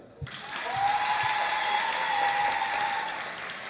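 Audience applauding: the clapping rises about half a second in, holds for a couple of seconds and then slowly dies away, with a faint steady high tone over it for a while.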